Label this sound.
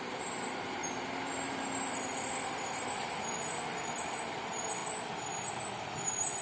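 truck engine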